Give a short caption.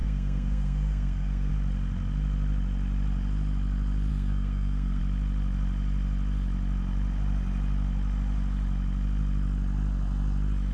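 BMW S1000RR inline-four engine slowing down.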